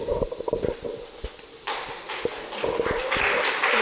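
Handheld microphone being carried and handed over: a string of faint knocks, clicks and rubs from handling, with the sound cutting out briefly before the middle.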